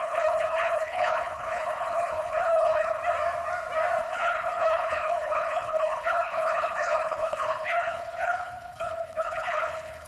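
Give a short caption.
A pack of rabbit hounds baying together in full cry, many voices overlapping continuously as they run a rabbit's trail.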